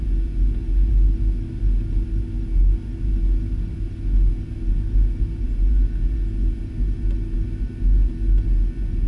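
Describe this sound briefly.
Steady low rumble inside the cabin of a Boeing 757 taxiing on the ground, its engines at low power, with a faint steady hum running through it.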